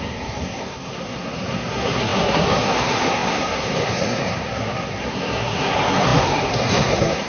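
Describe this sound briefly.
Small Gulf of Mexico surf breaking and washing up on a sandy beach.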